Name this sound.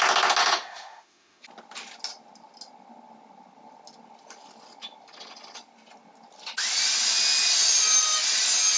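angle grinder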